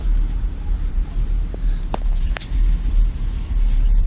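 Low rumbling noise inside a moving cable-car gondola cabin, rising and falling in level, with two short clicks about halfway through.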